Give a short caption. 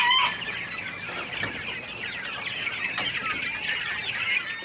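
Chickens clucking in a coop.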